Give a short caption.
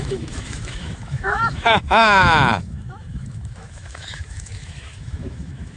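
A toddler's wordless calls.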